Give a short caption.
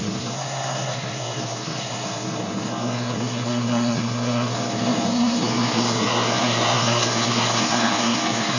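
Kawasaki FR691V V-twin engine of an Ariens Ikon XD 52-inch zero-turn mower running steadily while mowing.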